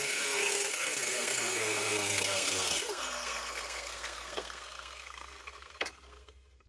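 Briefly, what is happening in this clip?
Angle grinder with a thin cutting disc cutting through the head of a rusted lower-arm bolt that has seized in its bush sleeve, running under load with its pitch wavering.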